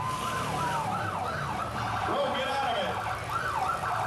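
A siren wailing, rising and falling in pitch: one slow sweep, then several quick up-and-down sweeps, over the steady running of demolition-derby car engines.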